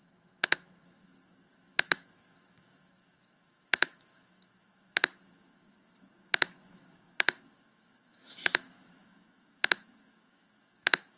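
Computer mouse button clicking about nine times, roughly once every second and a bit, each click a quick press-and-release pair, over a faint steady hum.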